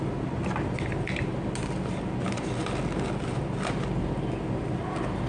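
A small stapler clicking twice, about two seconds apart, as it fastens pleats of folded fabric, over faint handling rustle and a low steady hum.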